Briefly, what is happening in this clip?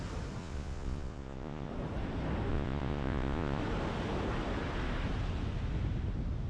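Ocean surf breaking and foaming around wooden pier pilings, with wind rumbling on the microphone.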